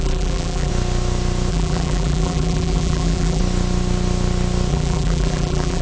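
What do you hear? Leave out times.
Steady hiss with a low, even hum underneath and no program sound: the noise floor of a VHS recording copied over several generations.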